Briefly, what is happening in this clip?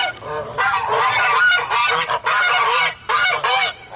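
A flock of white domestic geese honking loudly, call after call, with many calls overlapping.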